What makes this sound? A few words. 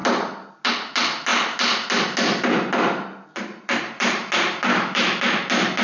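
hammer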